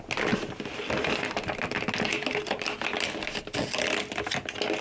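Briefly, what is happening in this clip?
Fingernails and fingertips tapping and scratching on a cardboard advent calendar while a door is pried open, making a rapid, irregular run of clicks and crackles of the card.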